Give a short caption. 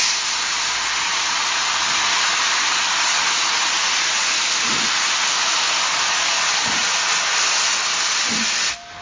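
GWR Castle-class steam locomotive.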